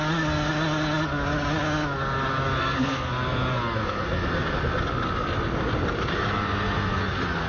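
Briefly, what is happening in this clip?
Honda CR125 two-stroke motocross engine running under way.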